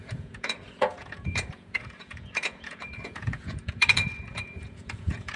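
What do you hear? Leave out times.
Irregular metal clinks and taps as a flexible corrugated stainless-steel hose's nut is fitted and hand-tightened onto a chrome angle valve, some with a short metallic ring.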